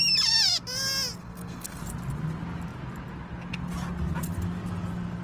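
A puppy whining twice in quick succession, a high cry that slides down in pitch and then a shorter, steadier one, followed by a steady low hum of traffic.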